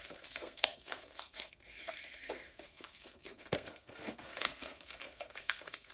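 Plastic shrink wrap on a Blu-ray SteelBook case being opened and peeled off: faint, irregular crinkling and tearing crackles.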